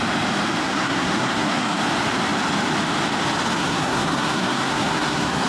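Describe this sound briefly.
Atlantic surf breaking on a sandy beach: a steady rush of waves and foam.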